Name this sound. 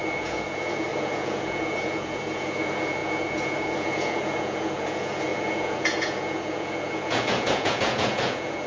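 peanut butter grinder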